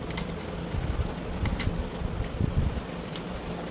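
Irregular small clicks and taps of plastic and metal as the power-cord wires are pressed and fitted into the terminal housing of a Philips clothes iron, over a steady low hum.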